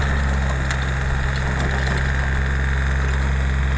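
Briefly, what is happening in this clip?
Compact tractor's engine running steadily as it pulls a rear-mounted rototiller through garden soil.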